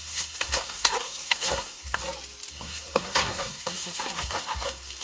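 Wooden spatula scraping and turning rice around a hot wok, with irregular scrapes and clicks over a steady sizzle of the rice frying.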